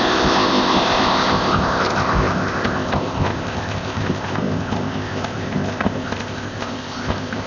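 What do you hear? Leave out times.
Small forest-railway diesel locomotive running, heard from inside its cab: engine hum with clicks and knocks from the wheels and running gear.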